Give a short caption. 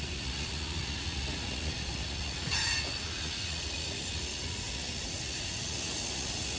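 Freight cars rolling past on the rails: a steady low rumble of wheels with a thin, high wheel squeal running over it and a few clanks.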